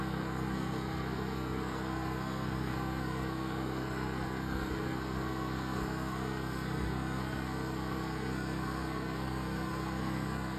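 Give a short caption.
Pressure washer engine running steadily at a constant pitch while water is sprayed through the wand.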